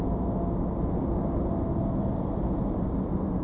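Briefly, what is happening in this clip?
Steady road and engine noise of a vehicle cruising on a motorway, picked up by a dashcam inside the cab.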